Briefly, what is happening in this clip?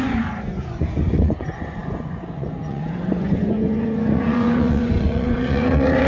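Sandrail engine running hard under throttle.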